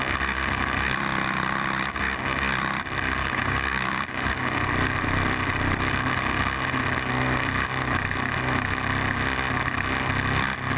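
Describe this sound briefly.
Mechanair spark-ignition model aircraft engine running steadily and driving its propeller, heard close up from on board the model.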